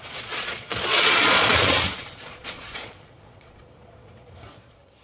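Hands rubbing along the cured epoxy-fibreglass skin of a trimaran float: a faint rub at the start, then one long, louder rubbing stroke lasting about a second.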